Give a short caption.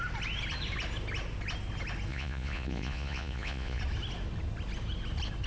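Several birds chirping and calling over one another: many short high whistles and chirps, repeated throughout, with a few lower gliding calls.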